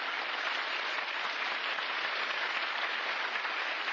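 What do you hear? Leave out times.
Radio studio audience applauding steadily.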